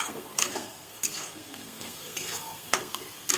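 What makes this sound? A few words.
stirring spatula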